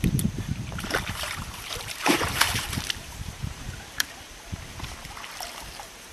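A hooked fish thrashing at the surface, throwing up water in irregular splashes, the biggest burst of splashing about two and a half seconds in.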